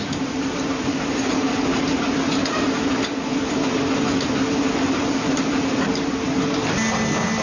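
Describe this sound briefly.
Sawmill log-handling machinery running: a rail-mounted log loader crane and a chain log conveyor.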